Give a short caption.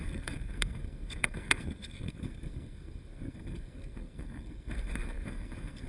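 Ice axe and crampons clicking and scraping on snow and granite as a climber moves up a gully.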